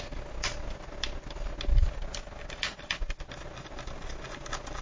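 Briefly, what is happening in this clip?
Scattered sharp clicks and light knocks as hands handle a laptop's chassis.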